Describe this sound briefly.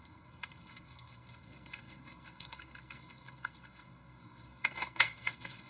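Plastic seasoning shaker bottle being handled and shaken: a scatter of small plastic clicks and rattles.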